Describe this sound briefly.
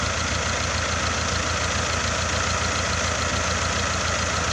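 Tractor engine running steadily under load as it pulls a plough and harrow through the soil.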